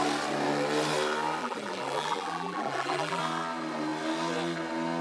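Radio-controlled Extra 300 aerobatic model plane flying, its motor and propeller droning steadily, with the pitch dipping and rising in the middle as it manoeuvres.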